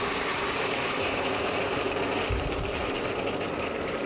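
Hot water poured in a steady stream from an electric kettle into a stainless steel stockpot: a continuous splashing hiss that eases slightly toward the end.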